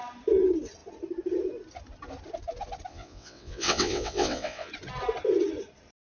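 Domestic pigeons cooing in low, repeated phrases, with a short burst of clatter about three and a half seconds in. The sound drops out for a moment near the end.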